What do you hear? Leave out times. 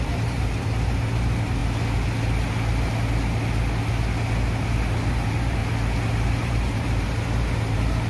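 Engine-driven water and sand pump running steadily with a low, even throbbing, over the constant hiss of high-pressure water jets spraying into wet sand.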